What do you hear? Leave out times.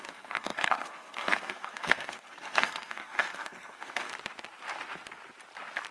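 Footsteps crunching over the loose stone floor of a disused railway tunnel, one gritty crunch with each step.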